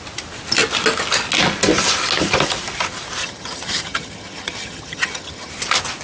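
Paper notebook inserts with cardstock covers being handled and shuffled: a quick run of rustles and light taps from about half a second to three seconds in, then one more brief rustle about six seconds in.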